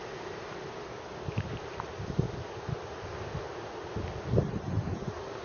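Wind on the microphone: a faint, steady hiss with irregular low buffeting thumps from about one and a half seconds in, the strongest near the end.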